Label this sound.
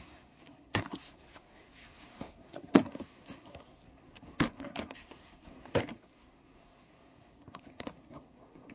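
pet carrier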